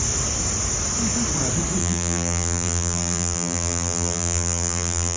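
Cicadas buzzing steadily at a high pitch, over a low rumble of wind on the microphone.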